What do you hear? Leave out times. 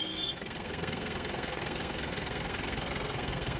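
A tractor's diesel engine running steadily.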